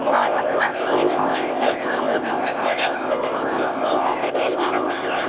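Many men's voices talking and shouting over one another at once, a dense, agitated hubbub with no single clear speaker.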